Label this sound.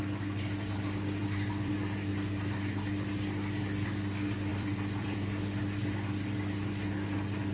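washing machine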